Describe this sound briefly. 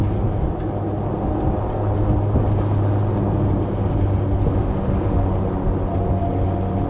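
A slow-moving vehicle's motor droning at a constant low speed, a steady low hum over tyre and wind noise.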